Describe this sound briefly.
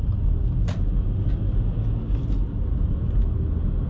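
Audi A4 B8 3.0 TDI V6 diesel engine heard from outside the moving car with wind and road noise.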